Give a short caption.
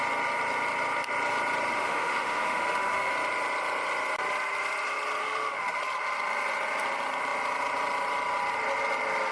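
Yamaha Ténéré 700's parallel-twin engine running under way on the road, a steady engine note whose pitch drops and climbs a few times as the rider changes speed.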